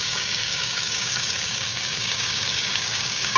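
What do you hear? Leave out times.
Hot fat sizzling in a pot.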